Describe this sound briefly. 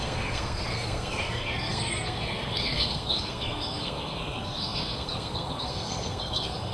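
Many small birds chirping and twittering continuously outdoors, over a steady low background rumble.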